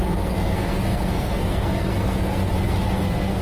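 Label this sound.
ferry engine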